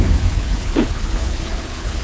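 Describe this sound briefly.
Thunderstorm: steady heavy rain with thunder.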